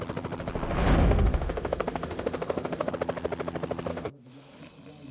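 Helicopter rotor chopping in a fast, even beat. It swells louder about half a second in, then cuts off abruptly a little over three and a half seconds in.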